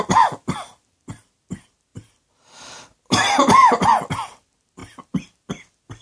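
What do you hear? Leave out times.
A person coughing.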